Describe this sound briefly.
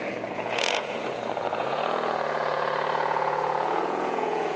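Twin-turbo V8 in a classic Dodge Charger driving off.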